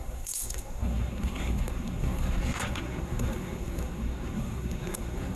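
Small screwdriver prying at the plastic housing of a small 12-volt relay: scattered clicks and scrapes of metal on plastic. A steady low hum comes in about a second in.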